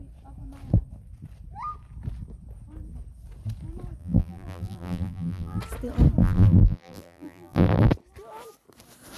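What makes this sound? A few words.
footsteps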